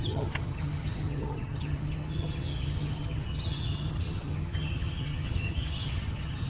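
Small birds chirping in many short, high calls over a steady low rumble of outdoor background noise.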